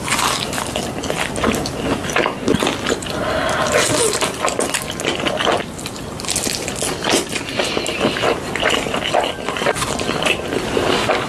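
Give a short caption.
Mukbang eating sounds: repeated biting and chewing, with crunches of fried chicken and slurps of black bean sauce noodles.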